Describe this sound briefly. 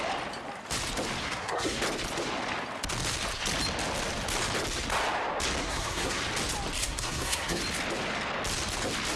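Heavy, continuous gunfire from many rifles, shots overlapping without a break, as in a pitched battle.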